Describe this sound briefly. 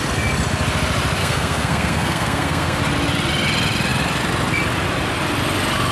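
Steady road-traffic noise with vehicle engines running, mostly a low rumble.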